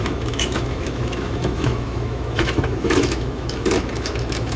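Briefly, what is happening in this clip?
Irregular small clicks and plastic rattles of hands handling a circuit board and its wiring inside the opened chassis of a small colour CRT television, over a steady low hum.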